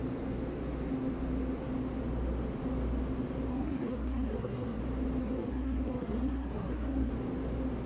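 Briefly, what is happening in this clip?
Taiwan Railway DR1000-series diesel railcar idling at the platform: a steady engine rumble that swells and dips, under a constant hum.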